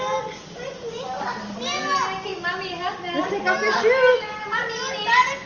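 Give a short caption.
Young children's excited voices: high-pitched calls, shouts and squeals one after another, with no clear words.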